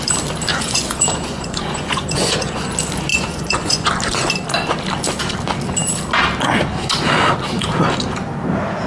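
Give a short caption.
Close-up eating sounds: chewing and smacking on mutton chaap curry.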